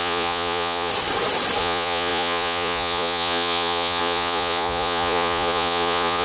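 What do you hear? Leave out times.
Sandpaper held against a wooden vase spinning on a lathe: a steady rubbing hiss over the steady hum of the lathe's electric motor.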